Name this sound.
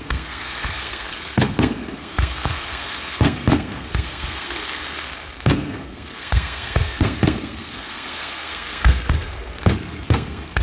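fireworks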